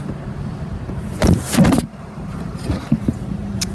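Phone microphone being handled as the camera is adjusted: two loud rubbing bursts about one and a half seconds in, a few small knocks later, and a steady low hum throughout.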